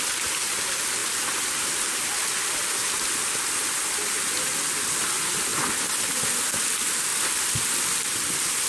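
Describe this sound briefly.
Waterfall.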